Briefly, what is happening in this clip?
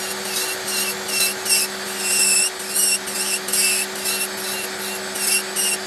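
Electric nail drill running steadily with a motor hum, its bit grinding gel off a fingernail in a fill-in nail removal.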